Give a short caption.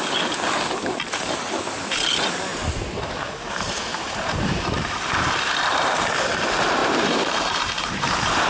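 Skis scraping and hissing over packed snow turn after turn, with wind rushing over the microphone. It starts quieter.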